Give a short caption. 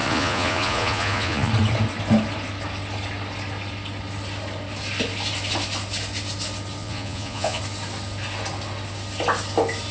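Toilet flushing: a sharp start.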